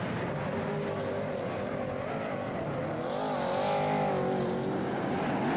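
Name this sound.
race car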